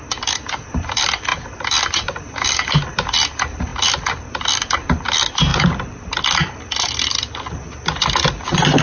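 Ratcheting wrench clicking in repeated short strokes, with pauses between, as it tightens the nut on a Husqvarna 390XP chainsaw bar stud, drawing the stud into the crankcase.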